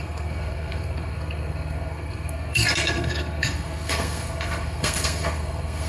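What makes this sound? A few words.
fork and plate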